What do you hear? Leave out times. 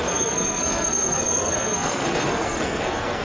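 Steady background hubbub of an airport terminal.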